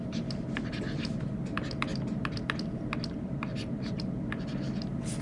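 Stylus writing on a tablet screen: a run of small, uneven taps and light scratches as an equation is handwritten, over a steady low hum.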